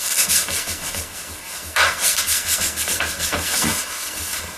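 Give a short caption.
A bleach-soaked cloth rubbed back and forth on the glass door of a front-loading washing machine, scrubbing buildup off where the door seal touches. A run of rubbing strokes.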